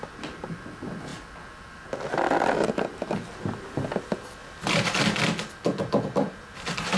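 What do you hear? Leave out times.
A kitten's paws scampering and skidding across a hardwood floor.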